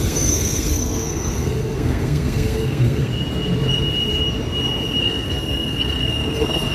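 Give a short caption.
Freight cars rolling past with a steady low rumble, their wheels giving off long, high, steady squeals that fade in and out, several pitches overlapping.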